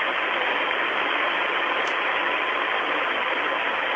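Steady rushing hiss of the radio link carrying the Soyuz crew cabin's audio during ascent, static and cabin noise with a faint steady tone underneath.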